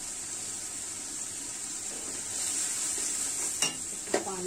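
Onion, garlic and spice masala sizzling in oil in a steel karahi, stirred with a metal spatula, a steady hiss throughout. A sharp clink of the spatula against the pan comes near the end.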